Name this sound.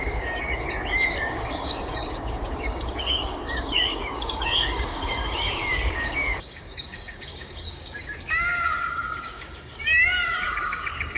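bird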